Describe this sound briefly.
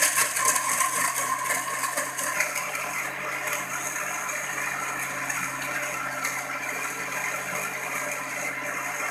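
A metal spoon clinking and scraping in a glass blender jar in short, scattered strokes.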